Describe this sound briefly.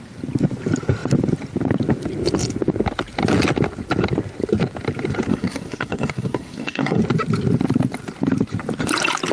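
Water sloshing and gurgling around a speargun-mounted camera as the diver swims just under the surface, in irregular surges.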